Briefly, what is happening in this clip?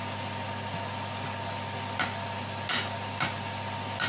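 A metal spoon scraping and clacking against a nonstick frying pan while fried onions and ground spices are stirred, with about eight irregular knocks. A steady low hum runs underneath.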